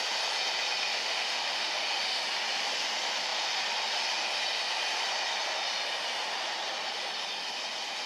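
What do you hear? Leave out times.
Freight train of box wagons behind a Class 66 diesel locomotive rolling past.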